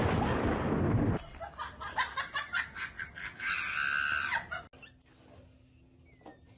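A sudden, loud thunderclap, a heavy crash lasting about a second and a half, followed by crackling and a person screaming about three and a half seconds in.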